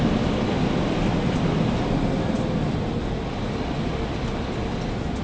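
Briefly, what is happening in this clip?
Scania P360 dump truck's diesel engine running with the truck under way, a dense low rumble with road and chassis noise.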